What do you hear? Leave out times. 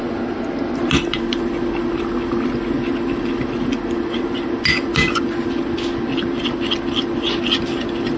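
Metal spoon clinking and scraping against a ceramic bowl as a thick gochujang sauce is scooped and stirred: scattered sharp taps, several of them loud, over a low steady hum.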